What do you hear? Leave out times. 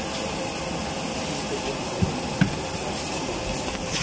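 A faint, steady sizzle of food frying on a burger stall's hot griddle.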